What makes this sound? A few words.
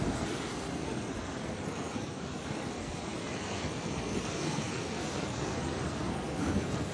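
water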